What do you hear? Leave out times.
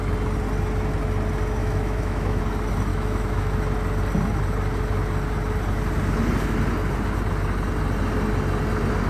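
Diesel engines of mobile cranes running in a steady low drone during a tandem lift.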